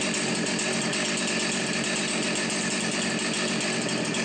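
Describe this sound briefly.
Two-stroke chainsaw engine running steadily.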